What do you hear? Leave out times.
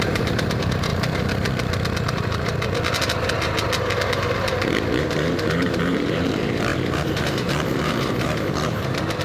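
Pit bike's single-cylinder engine running under way, its pitch rising and falling as the throttle is worked over a bumpy dirt track.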